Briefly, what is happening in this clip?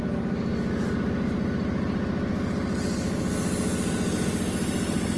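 Royal Enfield Himalayan 450's single-cylinder engine running steadily on a workshop lift, its rear wheel raised, with a few light clicks.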